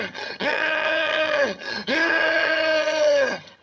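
A man's voice mimicking asthmatic wheezing: three long, held droning tones with almost no change in pitch, the second and third each lasting over a second.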